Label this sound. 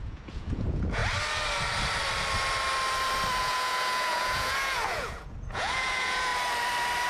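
chainsaw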